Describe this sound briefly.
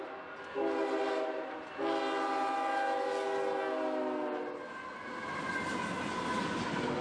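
Freight locomotive air horn, several notes sounding together, blowing a run of long and short blasts that grow louder as the train approaches.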